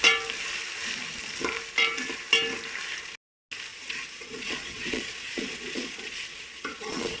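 Chopped onions and ginger-garlic paste sizzling in hot oil in a metal pot, with a metal ladle stirring and scraping against the pot several times. The sound cuts out briefly a little past halfway.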